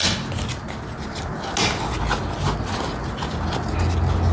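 Packaging being opened by hand: light rustling and handling, with two sharp clicks, one just after the start and a louder one near two seconds in.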